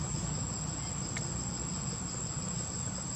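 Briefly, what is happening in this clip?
Forest insects shrilling steadily: one continuous high-pitched tone with a fainter, rapidly pulsing trill beneath it, over a low rumble.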